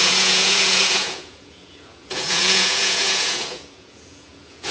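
Small personal blender pulsed in three short bursts, its motor whirring for about a second and a half each time as it grinds a wet spice paste; the third burst starts near the end.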